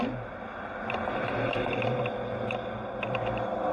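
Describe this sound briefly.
Driving noise picked up by a camera mounted above a moving vehicle's roof.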